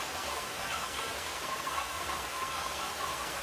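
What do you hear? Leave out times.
Shallow, rocky mountain stream rushing over stones close by: a steady, even hiss of running water.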